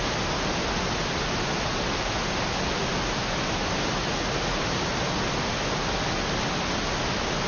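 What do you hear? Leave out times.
Steady, even rush of water from Jacob Fork creek spilling over a small waterfall and boulder cascades.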